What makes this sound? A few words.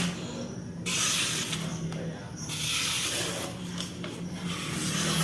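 knife cutting paper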